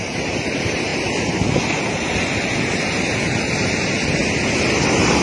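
Atlantic Ocean surf breaking and washing up the beach, a steady rush that grows slowly louder toward the end.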